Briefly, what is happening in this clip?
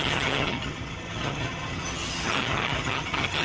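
Cat 314E excavator's ripper shank tearing through extremely hard rock: scraping, grinding and clattering of rock on steel that swells with each pull, over the steady running of the excavator's diesel engine.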